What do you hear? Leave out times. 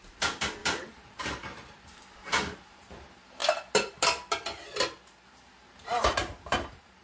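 Kitchen clatter of a knife and dishes.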